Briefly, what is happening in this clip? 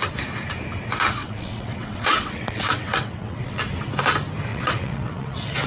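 Light clicks and clatters of toy railway pieces being handled: a small engine and a plastic turntable knocking together, about a dozen sharp taps at uneven intervals.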